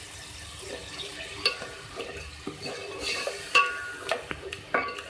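Wooden spatula stirring and scraping a thick, oily masala in a metal pot, knocking against the pot at irregular intervals, the loudest knock about three and a half seconds in, over a soft frying sizzle.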